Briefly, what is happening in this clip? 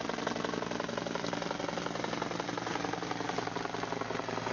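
Helicopter flying over the harbour, its rotor and engine drone steady.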